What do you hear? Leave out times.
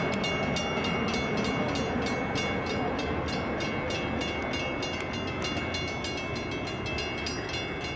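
Grade-crossing bell ringing in rapid, even strokes over the rumble of a departing Metra bilevel commuter train.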